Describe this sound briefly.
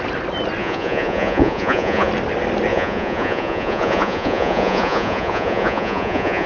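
Mallard ducks quacking on and off, among many short clicks and taps.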